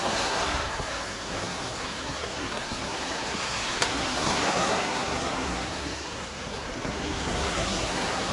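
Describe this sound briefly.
Sea waves washing in.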